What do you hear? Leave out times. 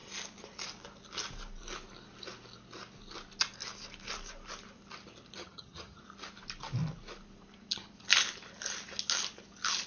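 A person chewing a mouthful of fresh lettuce leaf and steamed apple snail meat close to the microphone, with irregular crisp crunches throughout, coming thickest in a few clusters.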